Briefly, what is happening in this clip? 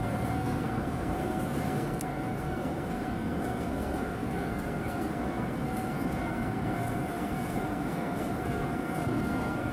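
Keihan 6000-series electric train running in toward the platform.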